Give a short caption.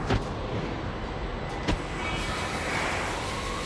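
Steady rumbling background noise.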